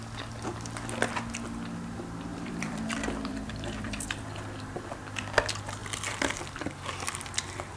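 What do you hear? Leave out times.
People chewing and biting into crispy fried chicken.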